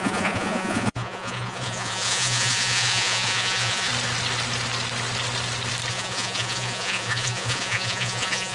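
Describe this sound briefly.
Battered acacia flowers deep-frying in a small pot of hot oil: a steady sizzle with frequent crackling pops.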